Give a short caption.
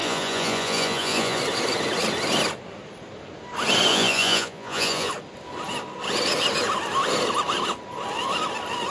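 A 1/10-scale RC crawler's electric motor and gear drivetrain whining in spurts as it climbs a steep, rocky slope. The pitch rises and falls with the throttle, with short pauses between pushes.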